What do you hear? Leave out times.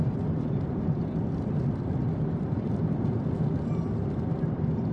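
Steady cabin noise of an Airbus A350-900 in flight: an even low rumble and rush of engines and airflow.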